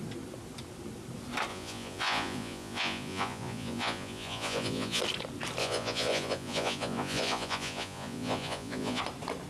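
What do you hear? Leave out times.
Scattered sharp knocks and clanks of an aluminium extension ladder being climbed down and shifted against a wooden wall.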